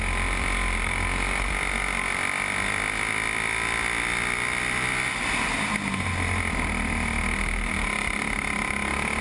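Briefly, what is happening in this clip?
Racing kart engine running hard under an onboard camera, its pitch falling and rising again as the kart lifts for corners and accelerates out of them.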